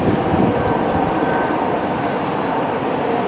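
A ship's engine running with a steady rumble, wind buffeting the microphone around the start.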